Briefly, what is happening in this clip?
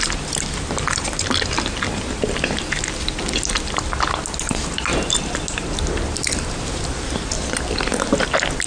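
Close-miked chewing of jajangmyeon (black bean noodles in thick sauce).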